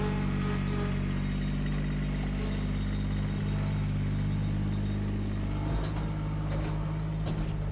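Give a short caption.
Toro Z Master Commercial zero-turn mower's engine running steadily as the mower drives onto a trailer.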